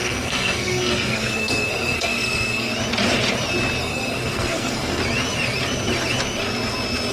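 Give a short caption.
RepRap 3D printer's stepper motors whining as the print head moves, the pitch jumping and gliding with each change of direction and speed. A few sharp clicks come through.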